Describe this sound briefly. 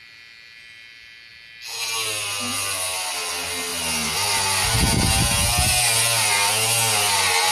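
A NorthridgeFix Grinding Pen NF.V2's small motor spinning a cutting disc against a connector's metal pin, with a high grinding hiss.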